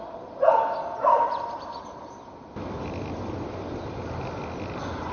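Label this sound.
dog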